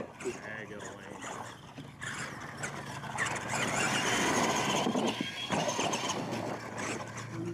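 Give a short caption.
Radio-controlled monster trucks racing, their motors and gears whining and shifting in pitch as they accelerate across the dirt.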